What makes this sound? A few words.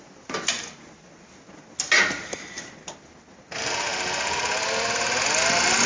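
sewing machine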